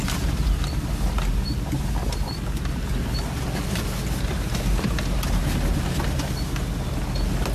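Cabin noise of a 4x4 driving slowly over a rutted, rocky dirt track: a steady low engine and tyre rumble with scattered sharp clicks and knocks as the vehicle jolts over the ruts.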